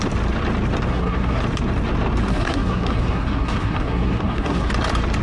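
Heavy rain falling, a steady hiss dotted with many small drop ticks, with a short flurry of sharper ticks near the end.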